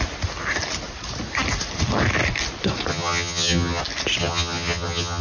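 Close, unintelligible whispering into the microphone, with scattered small clicks and a sharper click about three and a half seconds in.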